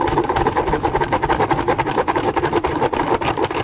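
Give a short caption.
Plastic Spirograph gear wheel driven around inside its toothed ring by a pen, the teeth clicking in a rapid, continuous rattle along with the pen running over the paper.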